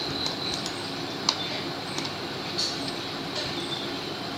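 Steady background hiss with a few short computer mouse clicks, the sharpest about one and a half seconds in.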